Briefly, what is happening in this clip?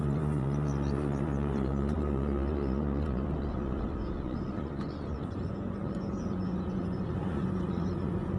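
Road vehicle driving in traffic behind a bus: a steady engine hum whose pitch shifts slightly with speed, over continuous road and tyre noise.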